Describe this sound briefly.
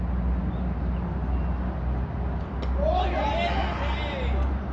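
Outdoor cricket-field ambience.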